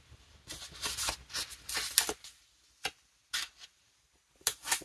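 Paper handling at a desk: a planner sticker sheet and planner pages rustling and tapping in a run of short, light scrapes, with a brief quiet pause near the end.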